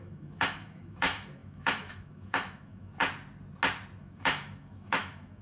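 Kitchen knife slicing a peeled banana on a plastic cutting board: the blade taps sharply against the board with each slice, about ten evenly spaced taps, roughly one and a half a second.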